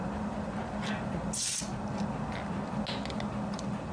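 Knife blade tip gouging into a plastic bottle cap to pierce it: one short, harsh scrape about one and a half seconds in, then a few light clicks and ticks of steel on plastic.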